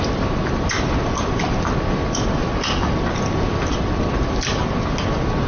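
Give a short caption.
Close-miked chewing of barbecue rib meat.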